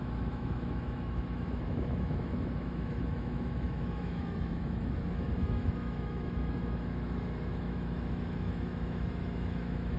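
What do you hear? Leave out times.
Small engine idling steadily, an unchanging hum.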